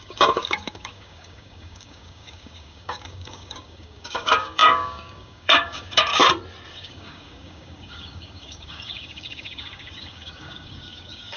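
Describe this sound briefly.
Kindling being fed into a wood-fired samovar.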